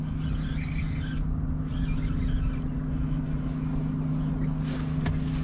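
A boat motor running with a steady low hum, over a low rumble of wind on the microphone.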